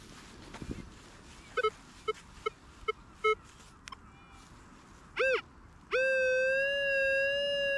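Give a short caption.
Minelab Vanquish 540 metal detector giving a string of short beeps as the coil is swept.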